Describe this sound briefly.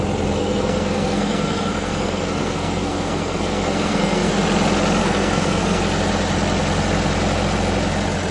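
The Kubota V2403 four-cylinder diesel engine of an Atlas Copco XATS138 portable air compressor idling steadily.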